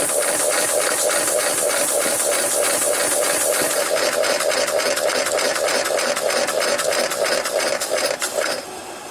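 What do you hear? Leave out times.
Peake No 6 'Hypnocycle' model steam engine running fast with a rapid, even mechanical clatter.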